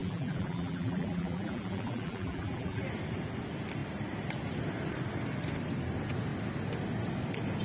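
Steady city road traffic: cars, motorbikes and buses passing on a busy street, a constant low rumble of engines and tyres with no single vehicle standing out.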